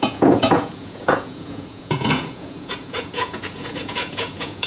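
Metal mesh sieve clinking and scraping against a stainless steel pot while a flour-and-water thickener is strained to hold back lumps. Scattered knocks at first, the loudest about half a second in, then a run of quicker, lighter taps near the end.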